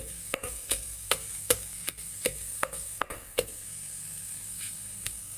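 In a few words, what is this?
mortar and pestle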